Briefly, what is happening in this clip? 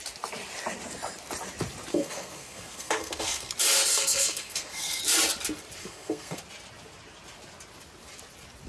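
Zwartbles sheep bleating.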